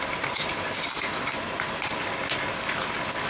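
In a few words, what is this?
slime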